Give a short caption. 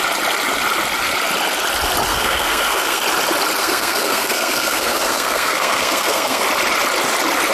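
Shallow rocky creek running and trickling over stones in small cascades, a steady water sound.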